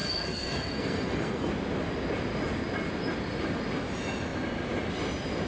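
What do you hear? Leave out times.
Freight cars rolling past: a steady rumble of steel wheels on rail, with brief high-pitched wheel squeals.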